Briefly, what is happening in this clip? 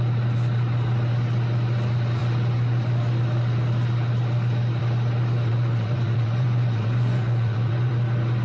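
Oxy-fuel torch flame hissing steadily as it heats a rusted, seized hydraulic limit switch body to free its stuck bolts, over a loud steady low drone of ship machinery.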